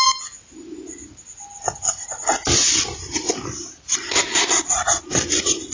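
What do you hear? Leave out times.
Pencil sketching on paper.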